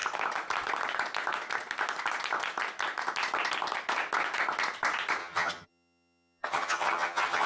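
Applause: a dense, irregular stream of claps that cuts off abruptly about five and a half seconds in and comes back after nearly a second of silence.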